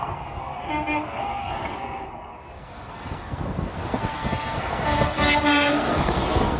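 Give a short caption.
Semi trucks passing on a highway, their engines and tyres swelling and fading.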